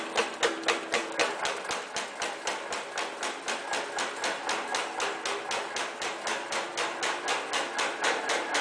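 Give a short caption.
Silicon STA high-speed punching press stamping teeth into band saw blade steel strip: a rapid, even train of sharp metallic punch strokes.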